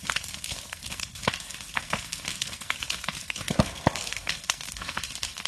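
Bamboo grove and its undergrowth burning: a dense, irregular crackle of small pops over a steady hiss, with one sharper pop about three and a half seconds in.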